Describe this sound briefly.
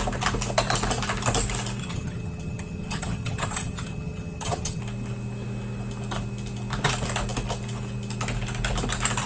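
Typing on a computer keyboard.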